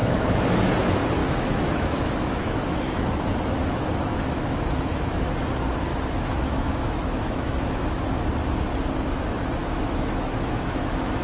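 Street traffic: cars passing on a town street, a steady road noise with a low rumble.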